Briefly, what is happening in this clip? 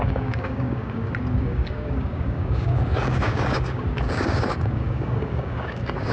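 A man slurping pancit canton noodles off a fork, in three bursts.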